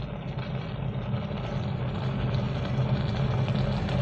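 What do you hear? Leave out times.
Ramen cooking in a shallow pan: a fine sizzling and bubbling over a steady low hum, growing gradually louder.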